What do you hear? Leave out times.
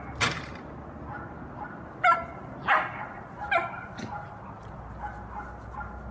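Dog barking.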